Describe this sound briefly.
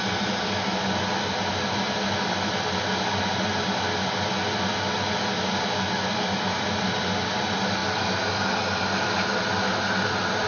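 Steady hum of a running machine with an even hiss over it, unchanging in pitch and level.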